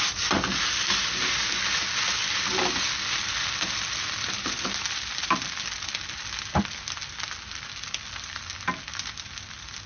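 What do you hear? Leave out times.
Ketchup fried rice sizzling in a frying pan as a wooden spatula stirs it and knocks against the pan.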